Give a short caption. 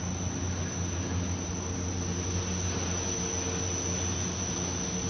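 Brush sanding and polishing machine running steadily, its motors humming and brush rollers spinning as panels feed through, with a steady high whine over the hum.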